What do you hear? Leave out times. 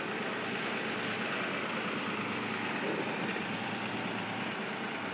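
Forklift engines running steadily at a low, even pace.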